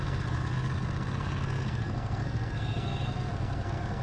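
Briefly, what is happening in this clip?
Ducati Panigale 959's V-twin engine running steadily at an even, low pitch.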